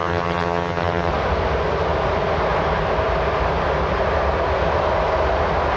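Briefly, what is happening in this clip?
A passenger train hauled by a BLS Re 4/4 electric locomotive running steadily over a viaduct, a continuous low rumble under an even rushing noise.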